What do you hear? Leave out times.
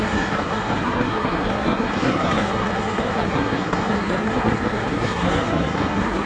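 Onboard sound of a radio-controlled monster truck driving over rough asphalt: a steady rumble of tyres and drivetrain with a high motor whine.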